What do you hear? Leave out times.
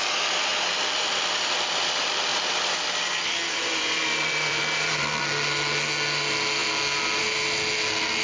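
Angle grinder with a thin cut-off (zip) disc cutting through 3/16-inch steel angle iron.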